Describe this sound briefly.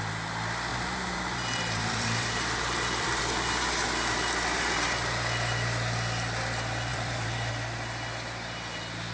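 Diesel engine of a small CASE tandem road roller running steadily as the roller rolls over fresh asphalt, a low hum under a broad rumble that grows louder as it comes close.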